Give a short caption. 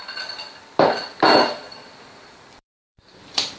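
A stainless steel wire whisk clinking against a glass mixing bowl: a few sharp clinks.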